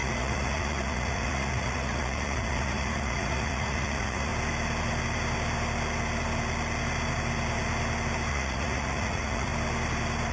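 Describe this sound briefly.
Cessna 172's piston engine and propeller droning steadily in flight, mixed with a constant rush of wind over the strut-mounted camera.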